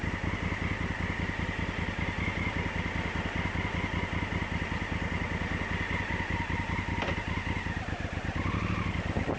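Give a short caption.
Honda Africa Twin CRF1000L's parallel-twin engine idling steadily.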